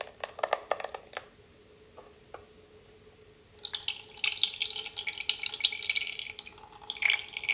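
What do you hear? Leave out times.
Thick blended orange pulp pouring from a glass jar into a fine mesh strainer with wet splats.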